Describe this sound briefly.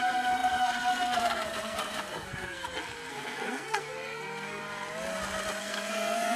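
Homemade RC airboat's small electric motors spinning two air propellers, giving a high, steady whine over water spray.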